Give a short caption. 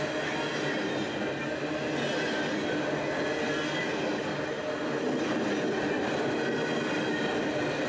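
Coal train cars rolling past at speed: a steady rumble and clatter of steel wheels on the rails, with a faint steady whine from the wheels over it.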